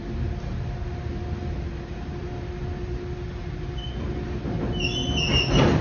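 Empty grain hopper wagons rolling past: a steady rumble and clatter of wheels on rail, swelling louder near the end.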